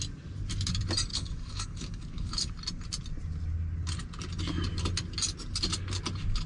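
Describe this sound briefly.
Light metallic clicks and rattles of small steering-wheel hub parts being fitted by hand.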